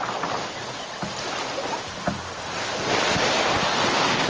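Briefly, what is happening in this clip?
Low steady hum of a distant engine over wind and small waves.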